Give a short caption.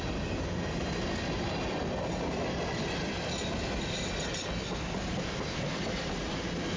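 Steel wheels of loaded freight cars, open and covered hoppers, rolling steadily past close by, rumbling and clacking over the rail joints.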